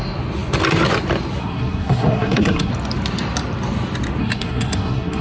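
Small toy cars being handled, giving a few light clicks and taps against each other and the plastic trays, in two clusters about one second and two seconds in.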